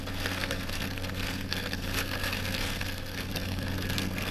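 Yamaha V-Star 1100 Classic's V-twin engine running at a steady cruise, under a dense patter of heavy rain and wind on the camera.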